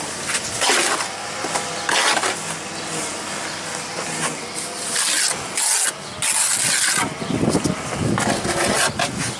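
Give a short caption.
Short, irregular scraping and rubbing strokes as a wet cement patch is worked into a crack in a stucco wall.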